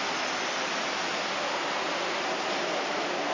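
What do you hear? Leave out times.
Ocean surf washing over rocks in a sea cave: a steady rush of water with no break.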